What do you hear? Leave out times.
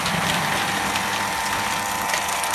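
Prewar Lionel O gauge electric toy trains running on three-rail tinplate track: a steady rumble and clatter of metal wheels. A high steady whine comes and goes several times.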